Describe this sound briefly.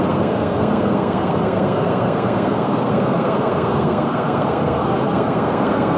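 E6 series Komachi shinkansen pulling out of the platform: a steady rush of wheel and running noise, with the traction motors' whine rising slowly in pitch as it gathers speed.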